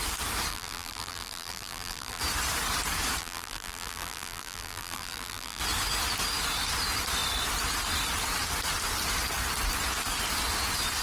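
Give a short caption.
Hens pecking grain off bare dirt: a steady patter of many small quick taps, like light rain.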